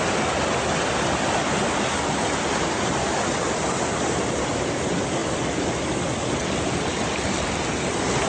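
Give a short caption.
Shallow rocky creek rushing and splashing over stones in small cascades, a steady wash of water noise.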